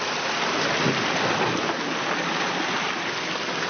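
Steady rush of shallow water flowing along the floor of a round culvert tube, heard from inside the tube.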